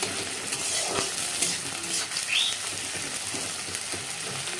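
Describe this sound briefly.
Chopped onions sizzling in hot oil in a metal kadai, stirred now and then with a metal spatula that scrapes against the pan.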